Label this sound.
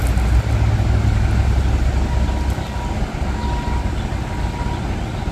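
vehicle engine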